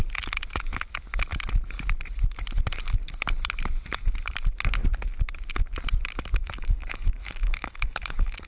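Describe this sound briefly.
Rain striking the action camera's housing, a dense, irregular crackle of drop hits, over low thumps and jolts from the wearer running on wet mud.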